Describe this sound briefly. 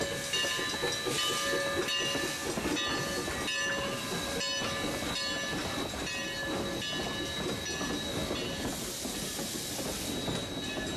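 A 1920-built 3 ft narrow-gauge 4-6-0 steam locomotive drifts in slowly with its coaches, clanking and hissing steam as it comes. It grows louder as it nears.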